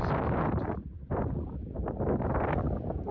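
Wind buffeting a phone's microphone in loud gusts, easing briefly about a second in before gusting again.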